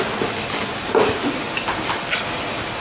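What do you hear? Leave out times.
Scattered light clicks and knocks of small hard objects being handled.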